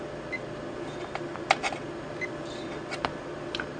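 A few sharp clicks from the buttons of a Kill A Watt EZ plug-in power meter being pressed, over a faint steady electrical hum.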